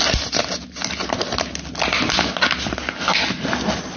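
Thin clear plastic bag crinkling and crackling in a steady run of irregular crackles as hands handle it and open it.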